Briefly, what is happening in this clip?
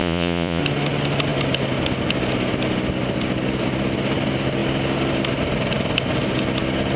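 Powered parachute's engine and propeller running in flight, heard from the pilot's helmet with wind noise.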